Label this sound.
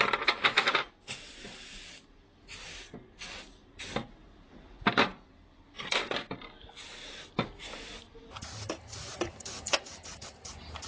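aerosol spray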